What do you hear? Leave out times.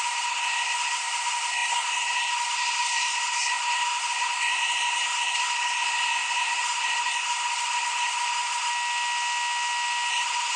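Wood lathe running steadily with a high whine, with the hiss of a hand-held turning tool shaving a small faceplate-mounted chess piece.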